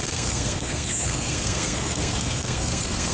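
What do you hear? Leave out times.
Small finches, American goldfinches and pine siskins, giving short high chirps now and then while feeding, with light wing flutters as birds come and go at the feeder.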